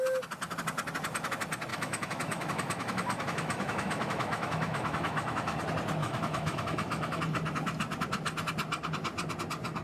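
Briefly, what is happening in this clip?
Miniature steam locomotive hauling passenger cars past at speed, with a fast, steady chuff of exhaust beats.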